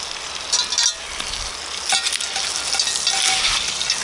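Butter sizzling in a cast-iron pot over campfire coals, with a few sharp clicks and scrapes as the coals are raked and the pot is set down on them.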